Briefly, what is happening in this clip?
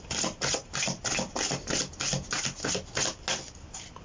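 A deck of oracle cards being shuffled by hand.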